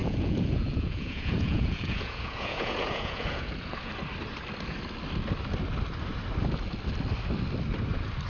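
Wind buffeting the microphone of a chest-mounted action camera while a Mondraker Level R e-mountain bike rolls fast down a dirt trail, with a steady low rumble from the tyres and irregular knocks and rattles as the bike goes over bumps.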